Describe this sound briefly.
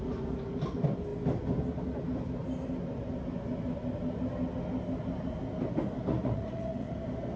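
C151 train pulling away and gathering speed, with the motor whine rising slowly in pitch over a steady rumble of wheels on rail. The car is driven by Mitsubishi Electric GTO chopper traction equipment. A few short knocks come from the wheels passing over rail joints or points.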